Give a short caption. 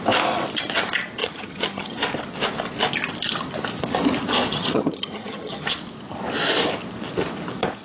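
Close-miked eating sounds of spicy braised pork backbone.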